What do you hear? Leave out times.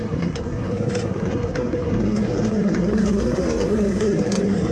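Tractor engine running steadily under load while ploughing, with scattered clicks and rattles from the reversible plough working through the soil.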